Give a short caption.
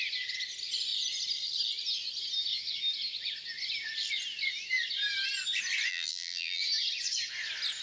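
Dawn chorus: many songbirds singing at once in a dense, overlapping mix of chirps, trills and whistled phrases.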